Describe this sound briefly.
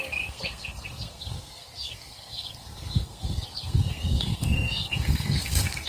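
Small birds chirping repeatedly in open countryside.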